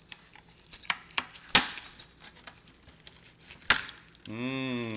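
Rigid plastic clamshell produce tub being snapped open: a few sharp plastic clicks and cracks, two small ones about a second in, the loudest just under two seconds in, and another loud snap about four seconds in. A man's voice follows near the end.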